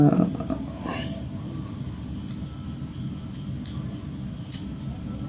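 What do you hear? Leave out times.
Crickets chirring steadily in a high, unbroken band, with faint scattered clicks and taps of a screwdriver on the small plastic and metal parts of a marble-cutter trigger switch being fitted together.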